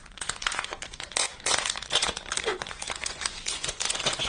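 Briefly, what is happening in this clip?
Clear plastic packaging of a paintbrush set crinkling and rustling as it is handled and the brushes and paper insert are pulled out, with a few short pauses.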